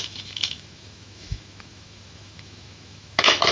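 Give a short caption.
Scattered clicks and plastic clatter of AA rechargeable batteries being pushed into the spring contacts of a plastic RC transmitter's battery compartment, with a clear plastic battery case being handled.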